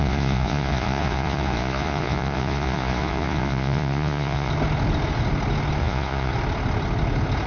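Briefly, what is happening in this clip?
Diesel engine of a dump truck running steadily while its hydraulic hoist tips up the loaded bed to dump sand.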